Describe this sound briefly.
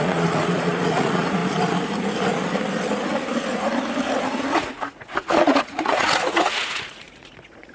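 Hand-cranked ice auger boring through lake ice, with a steady scraping grind as its blades cut.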